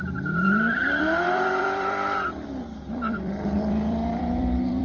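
Holden Commodore race car launching from the hill-climb start line: the engine revs rise hard with the tyres squealing, the revs drop at a gear change about two seconds in, then the engine pulls up again in the next gear.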